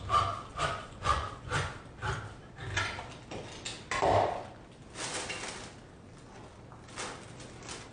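Hand-cranked can opener turning around the rim of a metal food can in steady strokes, about two a second, followed by a single sharp clank about four seconds in, the loudest sound.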